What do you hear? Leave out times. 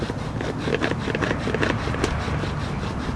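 Bow drill being sawed back and forth: a wooden spindle spinning against a wooden fireboard, its top held in a Swiss Army Knife fitted with a ball bearing. It gives a faint, steady rhythm of quick rubbing, scraping strokes with a few sharper clicks, the friction building heat for a fire ember.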